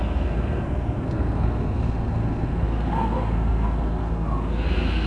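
Erickson S-64 Air-Crane firefighting helicopter in flight, heard as a steady low rumble of its rotors and engines.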